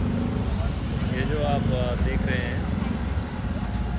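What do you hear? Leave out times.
Busy street traffic: vehicle engines keep up a steady low rumble.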